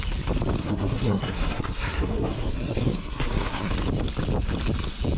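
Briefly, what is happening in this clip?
Mountain bike riding down a rough dirt trail: wind rushing over the microphone, with a steady low rumble and frequent knocks and rattles from the bike bouncing over the ground.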